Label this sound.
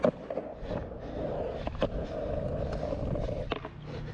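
skateboard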